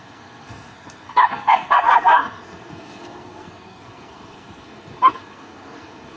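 A dog barking: a quick run of about five barks about a second in, then a single bark about four and a half seconds in.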